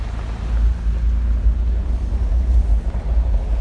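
Steady low rumble of a car driving along a gravel road, its tyres and engine heard from inside the vehicle.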